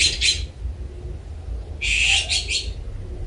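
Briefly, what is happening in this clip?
Small songbirds chirping and calling, with several runs of rapid repeated notes.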